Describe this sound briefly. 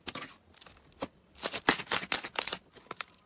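Hands squeezing and kneading slime, making rapid crackling and popping that comes in loud spells.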